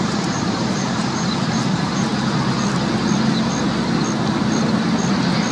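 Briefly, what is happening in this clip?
Canada goose feeding on grass close by, against a steady low background hum.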